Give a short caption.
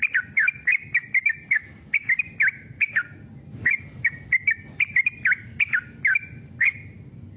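Yellow-vented bulbul (trucukan) singing in long, rapid runs of quick whistled chattering notes.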